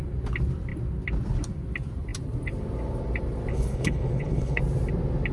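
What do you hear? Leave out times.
Steady low rumble of engine and road noise inside the cabin of a 2022 Suzuki Alto VXL AGS on the move, its 660 cc three-cylinder engine running.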